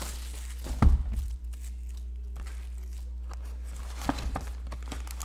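Cellophane shrink-wrap being torn and crinkled off a cardboard trading-card box, and the box's lid being opened: scattered crackles, with a louder thump nearly a second in, over a steady low hum.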